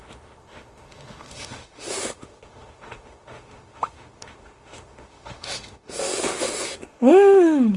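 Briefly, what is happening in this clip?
A person slurping spicy chewy jjolmyeon noodles up from chopsticks, in three long slurps.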